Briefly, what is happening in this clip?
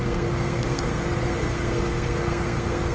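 Steady hum of a computer fan.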